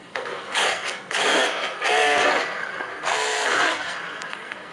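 Radio-controlled toy BMW i8 Concept car's small electric motor and plastic gearbox whirring in four short bursts as it drives off.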